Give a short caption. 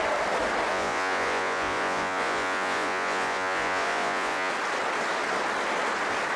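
Audience applauding steadily, a dense clapping with no break.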